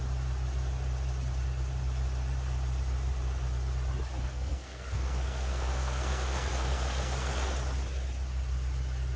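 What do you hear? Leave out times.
Birchwood 22 river cruiser's engine running steadily at slow cruising revs, about 1500 rpm, a deep even drone.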